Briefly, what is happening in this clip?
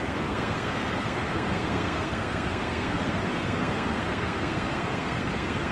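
Glacial lake outburst flood: muddy water and debris rushing past in a steady, unbroken rushing noise.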